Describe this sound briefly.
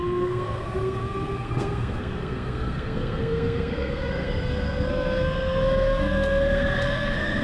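Tokyu 5000-series electric train accelerating, heard from inside the car. Its Hitachi IGBT VVVF inverter and traction motors give several rising whining tones over the running noise of wheels on rail.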